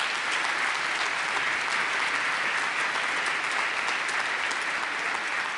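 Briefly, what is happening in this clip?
Congregation applauding.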